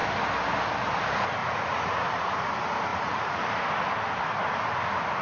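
Steady road traffic noise, a continuous hiss of cars on a wet road; a low rumble underneath drops out about a second in.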